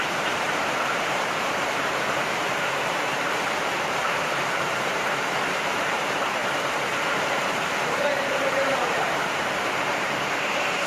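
Heavy rain falling steadily, a constant even hiss of water pouring down and splashing into standing water on the ground.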